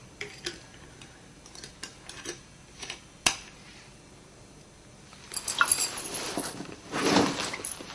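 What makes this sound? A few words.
bag rustling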